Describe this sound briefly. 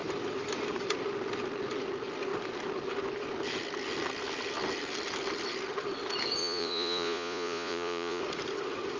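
Road bike rolling along a concrete street.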